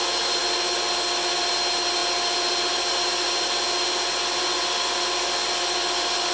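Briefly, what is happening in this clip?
DeWalt benchtop thickness planer running steadily, a board on a carrier board feeding through it, with a constant high whine over the motor noise.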